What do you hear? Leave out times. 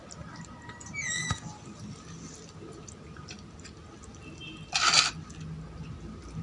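A kitten mewing again and again in short, high mews that rise and fall.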